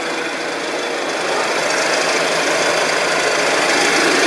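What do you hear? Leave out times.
Jeep Wrangler engine idling, recorded from underneath the vehicle for an abnormal engine noise.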